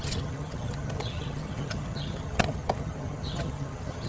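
Steady outdoor background noise with faint, scattered high chirps, and two sharp clicks close together past the middle, from the load tester's clamp leads being handled on the battery terminals.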